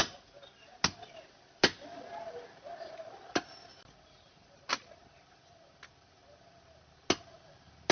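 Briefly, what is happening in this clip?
Heavy cleaver chopping a goat leg on a wooden tree-stump block.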